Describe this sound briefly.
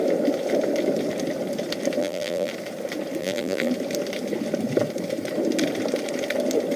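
Underwater sound picked up by an action camera in its waterproof housing.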